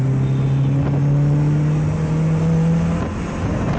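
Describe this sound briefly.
Turbocharged Mitsubishi Cedia's engine under hard acceleration, heard from inside the cabin.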